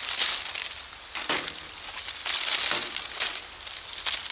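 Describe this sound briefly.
Dry fallen leaves rustling and crunching in irregular handfuls as they are piled by hand into a steel fire pit as tinder.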